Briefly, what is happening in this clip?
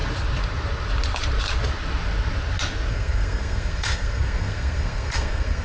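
Metal spoon stirring a cream and butter sauce in a stainless steel saucepan, clinking and scraping against the pan.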